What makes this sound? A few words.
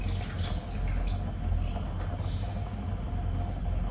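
simmering soup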